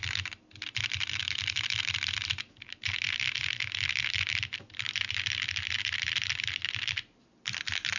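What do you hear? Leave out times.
Fast typing on a TGR x Singa HK Unikorn 60% mechanical keyboard with lubed Cherry Ultraglide Black linear switches, an aluminum half plate in an O-ring tray mount, and GMK keycaps.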